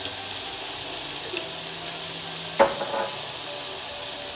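Diced chicken breast, onion and chili frying in a nonstick pan, a steady sizzle. A single knock sounds near three seconds in.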